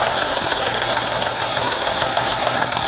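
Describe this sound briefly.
1999 Peterbilt 379's diesel engine idling steadily, heard close up at the open engine bay.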